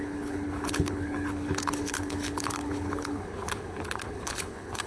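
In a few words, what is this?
handling noise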